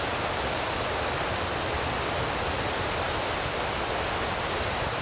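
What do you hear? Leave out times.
Steady, even rushing noise like static or falling water, with no tone, rhythm or change in level.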